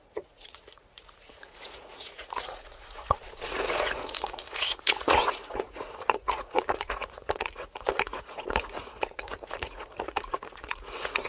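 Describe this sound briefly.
A person biting into and chewing a thick piece of seared meat with a browned crust, close to the microphone.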